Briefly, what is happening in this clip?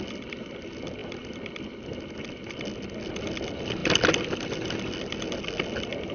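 Mountain bike rolling over a dirt forest track, heard from a camera mounted on its handlebars.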